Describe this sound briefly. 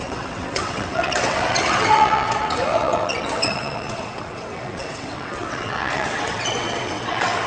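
Indistinct chatter of several people echoing around a large sports hall, cut through by sharp, irregular strikes of badminton rackets hitting shuttlecocks on the courts.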